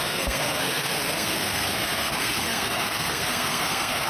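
Small waterfall spilling over a low rock ledge into a creek pool, a steady rushing of water.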